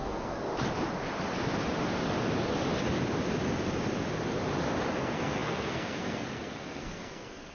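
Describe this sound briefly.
Ocean surf breaking and washing up the beach, swelling and fading in two long surges, with wind buffeting the microphone.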